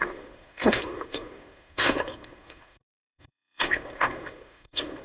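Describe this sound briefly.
Spicy fire-chicken instant noodles slurped into the mouth in short, sharp sucks, about a dozen in clusters of two or three.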